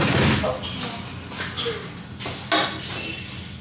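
A few sharp knocks or thumps, like a cupboard or door banging. The loudest comes about a third of a second in, and a second follows near three seconds.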